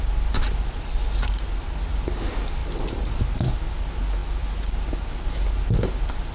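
Small clicks and taps of a brass mortise lock cylinder and its plastic plug follower being handled, over a low steady hum. A sharper click comes a little before halfway and another about three-quarters of the way through.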